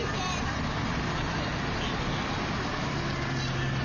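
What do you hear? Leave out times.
Vintage truck engines running, with one old truck pulling slowly away across the lot, under the chatter of onlookers.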